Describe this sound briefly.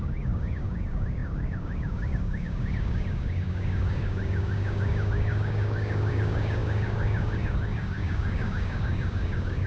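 A siren sounding a fast rising-and-falling yelp, over the steady drone of a motorcycle engine and wind rushing on the microphone.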